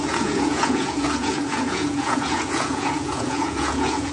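Chopped onions and red chillies sizzling in hot oil in an aluminium pot, stirred and scraped with a metal spoon in quick, repeated strokes. The sizzle rises sharply at the start as the stirring begins.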